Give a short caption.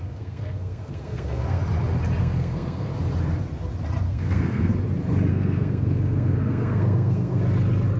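Boat engine running low and steady.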